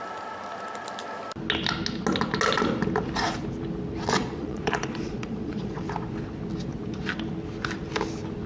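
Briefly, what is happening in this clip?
Small plastic bottle of liquid foundation squeezed upside down over a bowl.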